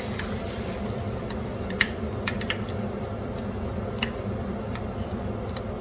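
Blended tomato and onion paste frying in hot oil in a pan: a steady low hiss with scattered sharp pops and crackles, over a steady background hum.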